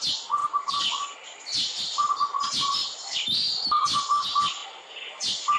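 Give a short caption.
Birds chirping.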